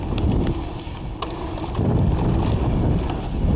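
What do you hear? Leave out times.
Mountain bike riding fast down a dirt singletrack: tyres rolling and skidding on dirt, the bike rattling over roots and bumps, and wind buffeting the bike-mounted camera's microphone.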